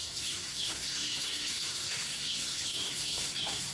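Tap water running into a plastic basin of mangoes as they are washed, with a bird giving short, falling chirps about twice a second.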